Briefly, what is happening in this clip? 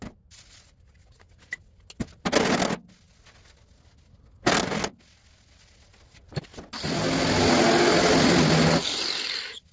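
Angle grinder spinning a large steel shrinking disc against the stretched sheet-steel fender, run in bursts.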